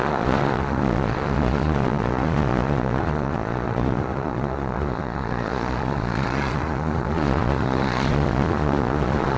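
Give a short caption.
Wind rushing over the microphone of a camera on a moving motorcycle, with the bike's engine running underneath.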